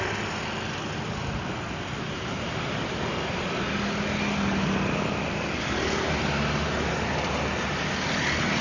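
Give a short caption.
Road traffic: a stream of motor scooters and a small truck passing close by, engines humming over a steady rush of tyre noise, swelling and easing gently as vehicles go past.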